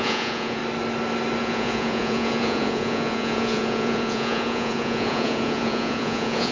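PVC pipe extrusion line running: a steady machine hum over a continuous hiss, with a few faint clicks.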